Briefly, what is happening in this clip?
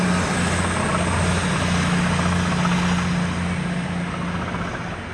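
Class 37 diesel locomotive 37407, its English Electric V12 engine running under power, with wheel and rail noise as it passes.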